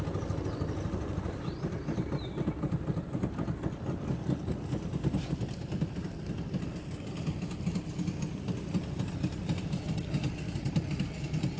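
Speedboat's outboard motor running steadily, then cut off abruptly near the end.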